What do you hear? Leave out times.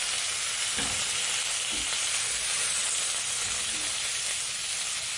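Food sizzling steadily in a hot frying pan, with a few faint clicks scattered through it.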